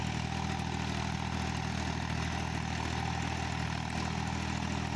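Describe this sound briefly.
Mahindra 275 DI tractor's three-cylinder diesel engine running steadily under load as it pulls a cultivator through a flooded paddy field.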